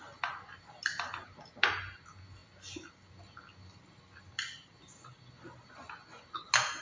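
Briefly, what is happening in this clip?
A handful of faint, scattered clicks and taps of eating utensils against ceramic bowls and a plate during a meal.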